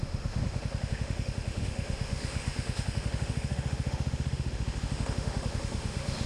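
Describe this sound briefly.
Motorcycle engine running with a steady, even pulsing beat as the bike is ridden slowly.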